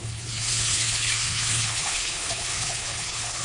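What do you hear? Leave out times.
Thin gram-flour and sour-curd kadhi batter being poured from a steel bowl into a hot kadai of oil and turmeric.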